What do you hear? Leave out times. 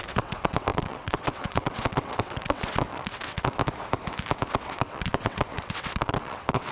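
Fireworks crackling with dense, rapid pops.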